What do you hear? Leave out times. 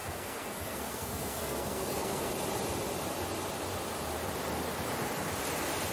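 Ocean surf.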